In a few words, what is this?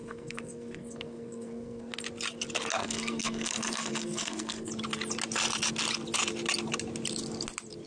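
power drill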